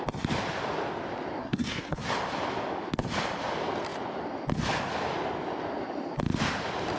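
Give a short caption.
Aerial fireworks going off.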